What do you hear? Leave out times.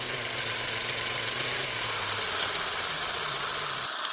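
Film projector running.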